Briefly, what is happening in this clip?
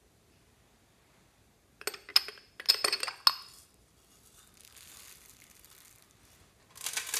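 Small hard beads and sprinkles rattling and clinking as they are handled and tipped out of small plastic toy containers. Two short bursts of clicks come first.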